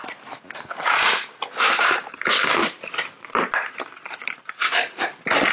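Clear plastic blister packaging crinkling and crackling in irregular bursts as it is handled and pulled open.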